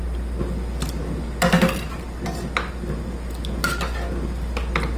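Metal slotted skimmer clinking and scraping against a stainless steel sauté pan while blanched carrots are fished out of boiling water, a few separate clinks spread across the few seconds.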